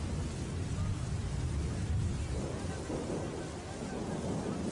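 Thunder rumbling in a heavy rainstorm, swelling to its loudest a little before halfway and then easing, over the steady hiss of rain.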